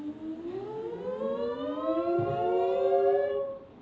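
A slow rising siren-like glide of several tones together, climbing for about three and a half seconds and stopping shortly before the end.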